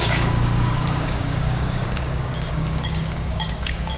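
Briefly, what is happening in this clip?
A metal spoon and chopsticks clinking and scraping against a noodle bowl.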